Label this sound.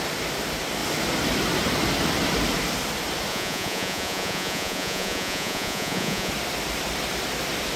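water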